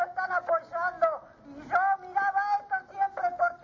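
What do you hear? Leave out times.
A voice speaking continuously through a handheld megaphone, with a narrow, harsh horn tone.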